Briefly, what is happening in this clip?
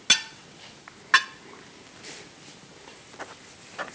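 Kitchen knife chopping garlic on a cutting board: a run of quick taps.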